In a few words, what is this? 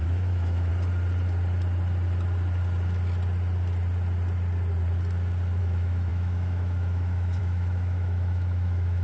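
bulldozer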